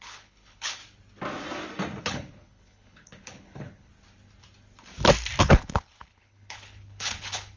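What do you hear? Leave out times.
Knocks, bumps and rubbing from a phone camera being handled and moved around a kitchen.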